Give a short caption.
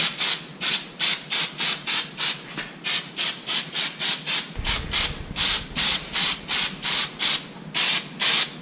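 Aerosol can of brake cleaner spraying onto a brake caliper.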